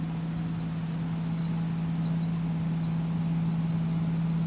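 A steady low hum holding one unchanging pitch, over a faint even hiss.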